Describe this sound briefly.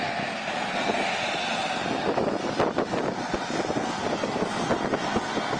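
Engines of a small turboprop plane running at take-off power during its take-off roll, a steady, loud noise.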